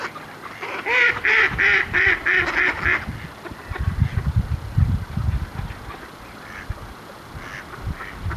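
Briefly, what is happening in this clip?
Flock of mallards calling: soft chuckling calls, broken by two runs of loud, evenly spaced quacks, about eight or nine each.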